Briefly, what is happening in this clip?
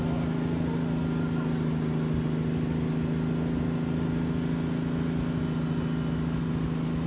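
Wakeboard tow boat's engine running at a steady speed, a constant low drone heard from on board the boat.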